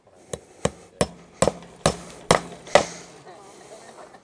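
Hammer driving fence staples into a wooden fence post to fasten the wire: seven sharp strikes, about two or three a second, in the first three seconds, then a pause.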